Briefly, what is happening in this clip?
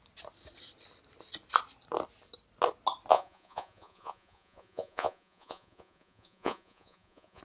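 Close-miked crunching and chewing of brittle clay pieces.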